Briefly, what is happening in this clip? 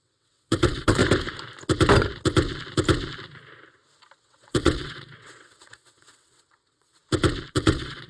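Bursts of automatic gunfire.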